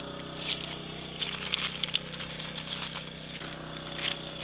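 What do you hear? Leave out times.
A steady low hum.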